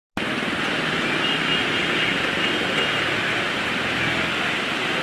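Steady traffic din from a jammed road: many car, truck and motorcycle engines idling and creeping along together.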